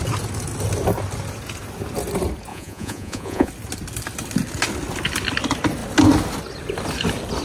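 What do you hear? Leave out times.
An African elephant browsing a dry thorn bush: irregular snaps, crackles and rustling as its trunk pulls and breaks thorny branches and it feeds on them.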